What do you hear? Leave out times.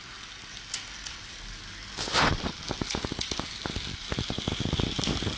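Lima model of the SNCF CC 40101 locomotive, its original G-type motor replaced by a CD-ROM drive motor, running at low speed on its track: a faint whirring hiss from the small motor and gears, with scattered clicks.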